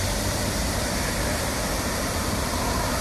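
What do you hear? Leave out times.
Steady road traffic noise, with cars and trucks passing close by.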